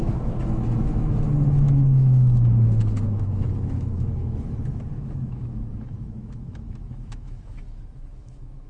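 2017 Ford Focus ST's turbocharged 2.0-litre EcoBoost four-cylinder pulling away, heard from inside the cabin. The engine note swells about one and a half seconds in, then eases, and the whole sound fades away steadily.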